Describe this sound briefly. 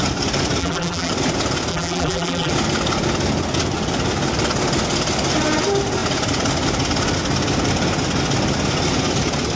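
Class 24 diesel locomotive's Sulzer six-cylinder engine working under power along with wheel and rail noise, heard from alongside the locomotive.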